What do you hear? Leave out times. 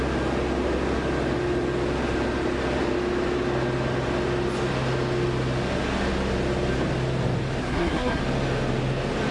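A steady machine hum and rumble with several held low tones.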